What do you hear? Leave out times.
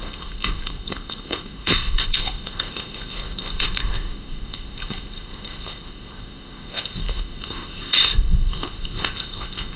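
Close-up chewing and crunching of stir-fried chicken gizzards and rice, irregular crackly bites with a few louder crunches, and a spoon scraping and tapping on the plate now and then.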